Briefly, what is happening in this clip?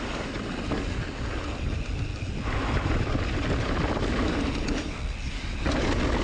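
Wind buffeting an action camera's microphone with a steady low rumble, together with a mountain bike rattling and its tyres running over a rough dirt downhill trail at speed. The noise eases briefly a few times.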